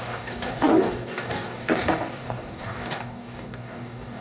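A hand rummaging in a metal tin full of folded paper slips: about four short clanks and paper rustles, the loudest about half a second in.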